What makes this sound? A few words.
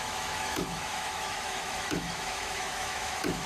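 wood saw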